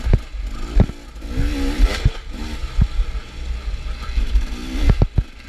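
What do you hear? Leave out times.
KTM dirt bike engine revving hard as it is ridden along a rough woods trail. The revs climb and drop again and again with the throttle and gear changes, and sharp knocks and clatter come from the bike crossing the rough ground.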